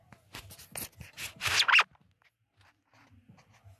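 Close rubbing and scraping, a quick run of short rasping strokes that grows to the loudest one about two seconds in, then a few faint clicks.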